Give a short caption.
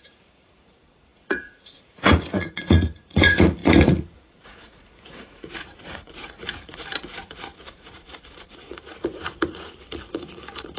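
Rusty metal parts of an old Soviet chainsaw engine clinking, knocking and scraping as they are handled and taken apart by hand. Irregular clicks and clinks come with short pauses.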